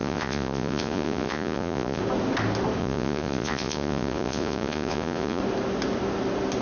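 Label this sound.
clicks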